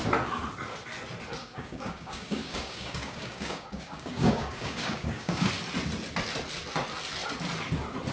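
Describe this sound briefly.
An Irish setter and a French bulldog play-fighting on a hardwood floor.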